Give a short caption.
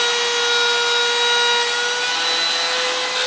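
Electric plunge router starting up.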